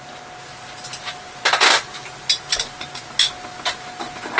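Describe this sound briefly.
Scattered metallic clinks and rattles of hand tools being picked up and set down.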